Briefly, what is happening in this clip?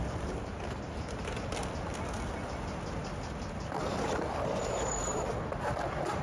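Skateboard wheels rolling on concrete.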